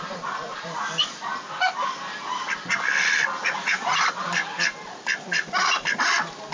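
Indian Runner ducks quacking in short, irregular calls, most of them bunched about three to four seconds in and again near the end.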